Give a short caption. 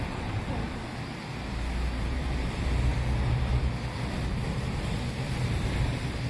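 Steady city street traffic noise.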